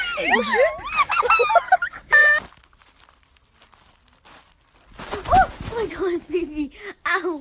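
Several people shrieking and laughing in high voices, stopping about two and a half seconds in. After a short quiet gap, a sudden loud rustling burst comes, followed by more voice sounds.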